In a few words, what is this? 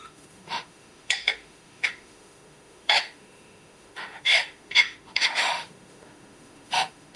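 plate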